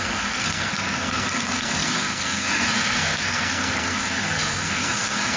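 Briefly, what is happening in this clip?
Batter-coated cauliflower pieces deep-frying in hot oil in a kadai.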